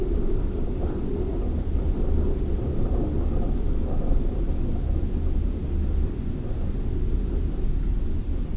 Hotel a televizní vysílač Ještěd, Liberec, Česko - Ještěd
The sound of wind coming from the ventilation in the hotel room and the Ještěd transmitter.